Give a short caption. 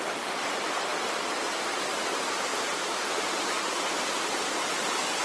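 Shallow mountain stream rushing over rocks in small cascades: a steady, unbroken rush of water.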